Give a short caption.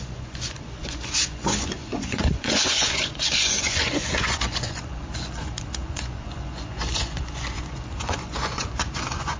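Stiff glitter cardstock invitation covers being handled: card rustling and scraping against card and the tabletop, with small clicks, in scattered bursts.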